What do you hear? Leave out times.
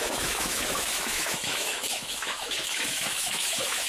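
A horse walking along a dirt trail under its rider: irregular hoof falls and scuffs mixed with rustling noise.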